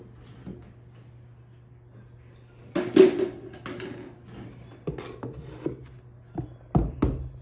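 Knocks, taps and short wet wiping sounds of hands working on a pottery wheel head, over a faint steady low hum. The loudest burst comes about two and a half seconds in, and two sharp knocks come near the end.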